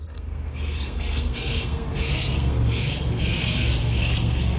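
Animal calls repeating about twice a second, each a short rasp, over a steady low rumble.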